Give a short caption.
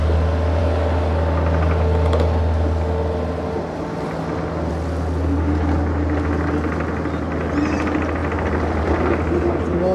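An engine running steadily: a low drone with a few held tones above it that shift slightly now and then, over general street noise.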